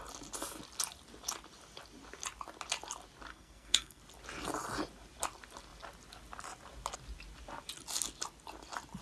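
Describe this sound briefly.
Close-up eating sounds: chewing and wet mouth smacks as rice and chicken curry are eaten by hand, with many small clicks and squelches.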